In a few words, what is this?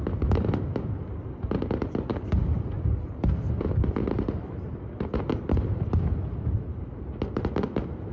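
fireworks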